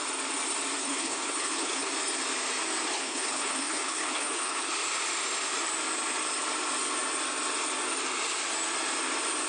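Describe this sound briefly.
Hitachi hydraulic excavator's diesel engine running steadily under load while it digs, its pitch drifting slightly up and down.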